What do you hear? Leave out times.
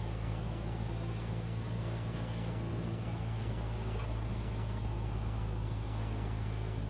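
Cessna 172P's four-cylinder Lycoming engine and propeller running steadily at low taxi power.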